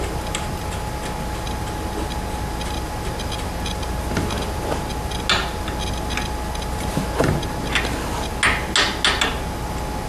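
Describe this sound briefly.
Irregular metal clicks and taps of a 15 mm wrench on the rear-axle acorn nuts of a StreetStrider elliptical bike as they are tightened to tension the chain.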